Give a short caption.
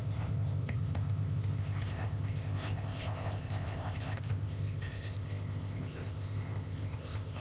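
A steady low mechanical hum holds at an even level throughout and is the loudest sound. Faint scraping of a spoon stirring thick mole in a clay pot sits beneath it.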